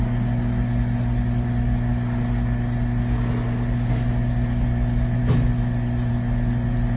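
Hot-air rework gun blowing steadily onto a circuit board to melt the solder under a microcontroller: a constant even hum with a low drone beneath it. There is one faint tick about three-quarters of the way through.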